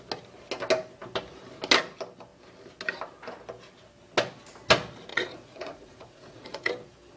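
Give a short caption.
Can-opener blade of a stainless steel U.S. military camp knife, worked one-handed, punching and levering around the rim of a tin can.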